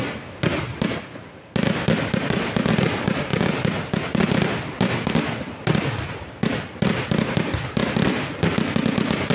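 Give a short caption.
Vedikettu fireworks barrage: a rapid, almost unbroken string of loud firecracker blasts going off in quick succession.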